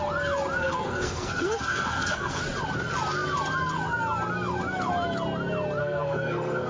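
Police car sirens on yelp, rising and falling fast, about three sweeps a second, with a slower wail falling in pitch underneath, over vehicle engine and road noise.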